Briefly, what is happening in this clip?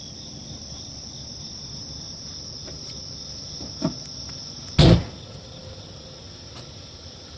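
Night insects, crickets or katydids, trilling steadily in a high-pitched, pulsing chorus.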